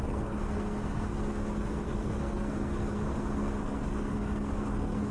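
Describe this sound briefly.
Motorcycle engine running hard at steady highway speed under heavy wind rush.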